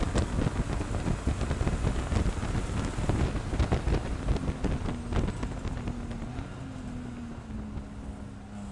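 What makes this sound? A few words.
race car engine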